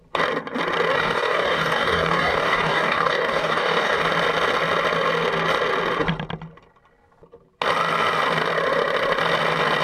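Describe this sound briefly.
Small electric drive motor and gears of a Meccano model pickup truck whirring steadily as it drives across the floor.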